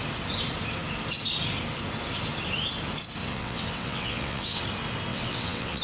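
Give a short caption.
Small birds chirping.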